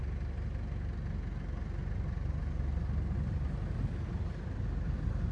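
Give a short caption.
Street traffic: a steady low rumble of passing engines and heavy vehicles, with a few faint ticks.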